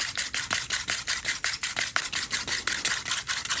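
A stirrer scraping quickly round a plastic cup of thick acrylic pouring paint mixed with Floetrol, about nine strokes a second.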